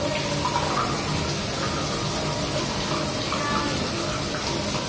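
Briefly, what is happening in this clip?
Water running through a bathroom shower mixer as a steady hiss.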